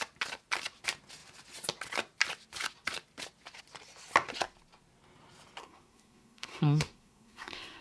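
A tarot deck being shuffled by hand, overhand: quick rapid card flicks for about five seconds, then softer handling as a card is drawn from the deck. There is one brief louder sound about six and a half seconds in.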